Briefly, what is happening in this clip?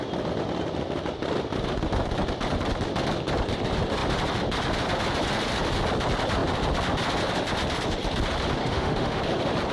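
Two whistling fireworks, each a falling whistle, with a few scattered bangs.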